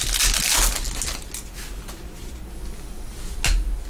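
Foil trading-card pack torn open by hand: a crinkling rip in the first second, then softer rustling of wrapper and cards, with one sharp click about three and a half seconds in.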